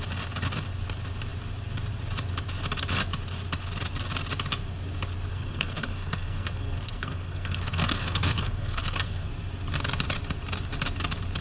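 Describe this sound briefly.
Quick, irregular scraping and scratching of a trowel spreading thinset over Kerdi-board waterproofing board, mixed with the crinkle of the Kerdi-band membrane strip being pressed into the wet thinset.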